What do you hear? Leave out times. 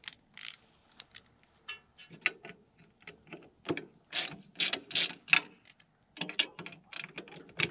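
A hand tool working loose a tight screw on a furnace's metal burner assembly.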